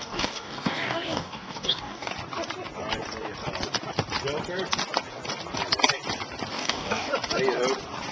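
Hooves of a mule train walking on the trail: irregular clopping knocks from several mules, with people's voices talking at times.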